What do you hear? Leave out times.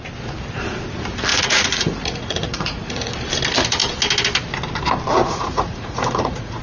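DDR4 memory modules being pressed into the plastic DIMM slots of an X99 motherboard: a string of small plastic clicks and rattles in several clusters as the sticks seat and the slot latches snap shut.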